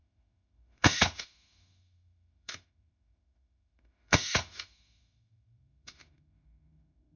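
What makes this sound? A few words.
nail gun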